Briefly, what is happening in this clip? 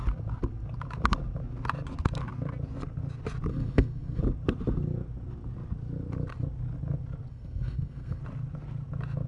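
Cat purring steadily close to the microphone: a continuous low rumble, with scattered soft clicks and rustles over it.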